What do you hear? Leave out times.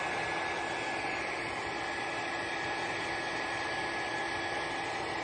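Handheld hair dryer running steadily on hot, a rush of air with a steady whine, heating a vinyl decal on an e-bike's plastic body panel to soften its adhesive.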